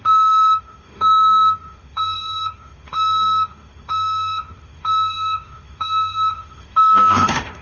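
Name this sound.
vehicle beeper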